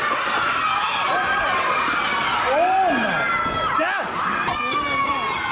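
A group of children cheering and shouting together, many high voices at once, celebrating a big score.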